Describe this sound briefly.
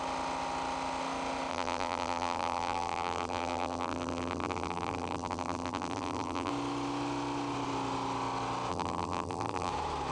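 VW T2 bus's 1600 air-cooled flat-four engine running just after being started, having stood for seven years. It runs steadily.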